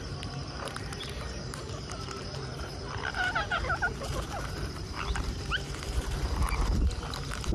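Rose-ringed parakeets feeding at close range, beaks clicking and cracking peanut shells. About two and a half seconds in, a bird gives a quick run of chirps, and a few short rising calls follow. Near the end there is a low rumble and a loud knock.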